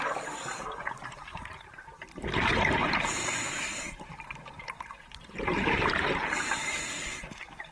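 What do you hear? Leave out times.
Scuba diver breathing through a regulator underwater.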